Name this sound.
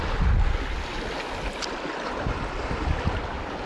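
wind and waves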